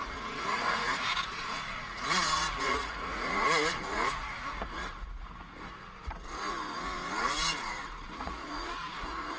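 Dirt bike engine revving hard, its pitch rising and falling again and again as the throttle is worked and gears change.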